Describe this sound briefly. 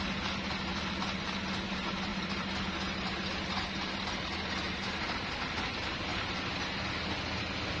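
Band sawmill's machinery running steadily while the log is set on the carriage, not cutting: a constant hum with a couple of light knocks.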